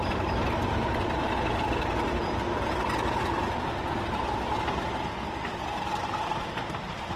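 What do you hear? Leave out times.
Class 37 diesel-electric locomotive pulling a train of coaches away.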